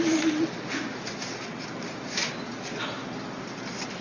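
Paper envelope being torn open and the letter pulled out: a few short rips and paper rustles over low room noise, the loudest about two and a half seconds in.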